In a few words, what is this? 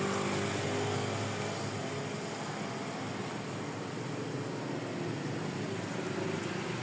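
traffic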